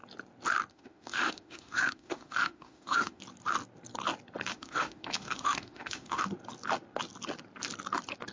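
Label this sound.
cracker chewing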